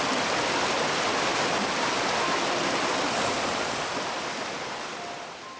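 Mountain river flowing, a steady rush of water, fading away over the last couple of seconds.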